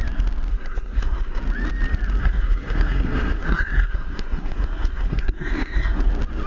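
Heavy wind buffeting on an onboard camera microphone, with the steel roller coaster train rumbling along its track at speed. A few short rising-and-falling high tones come through over the rumble.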